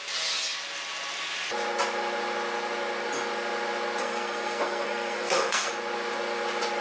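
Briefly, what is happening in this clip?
Angle grinder with a flap disc grinding a welded steel frame.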